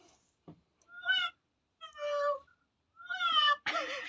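Three cat-like meows about a second apart, the last one gliding down in pitch.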